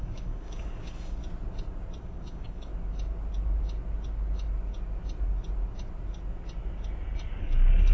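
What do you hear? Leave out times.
Car turn-signal indicator ticking steadily and evenly over the low rumble of the car idling in traffic.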